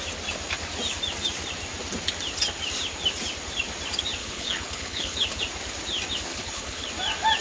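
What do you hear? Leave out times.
Chickens calling faintly: a steady run of short, high, falling peeps.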